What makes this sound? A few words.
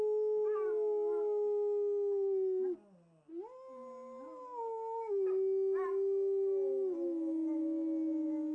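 dog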